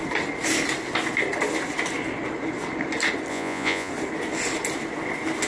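Magazine paper rustling and crinkling in short, irregular crackles as a monkey flips and pulls at the pages.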